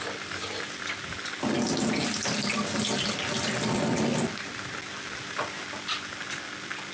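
Kitchen tap running for about three seconds, starting about one and a half seconds in, then two faint clicks.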